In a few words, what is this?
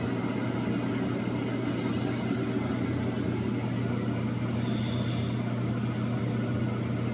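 hum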